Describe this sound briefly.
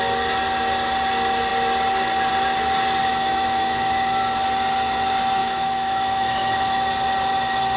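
Electric pottery wheel running at a steady speed, its motor giving a constant hum with a steady mid-pitched whine while a clay cup is thrown on it.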